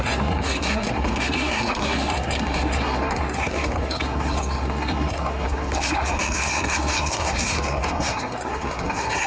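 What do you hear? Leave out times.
Diesel engine of a tracked earthmover running steadily while leveling soil.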